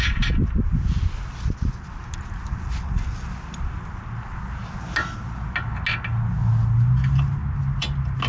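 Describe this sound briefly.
Scattered metallic clicks and clinks of a front brake caliper, its bracket and hand tools being handled and fitted at a car's wheel hub, over a low rumble that swells now and then.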